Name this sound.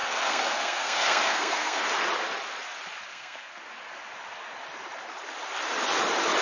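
sea waves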